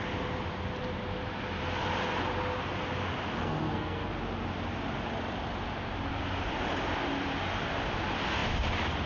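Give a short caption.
Road traffic: a steady wash of car noise with vehicles passing.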